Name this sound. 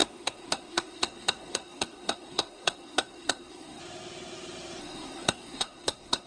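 hammer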